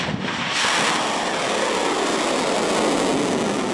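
ATACMS tactical ballistic missile launching from a tracked launcher: a sudden blast, then the rocket motor's loud, steady rushing roar, which builds over the first second.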